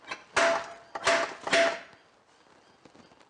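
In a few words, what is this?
MIG welder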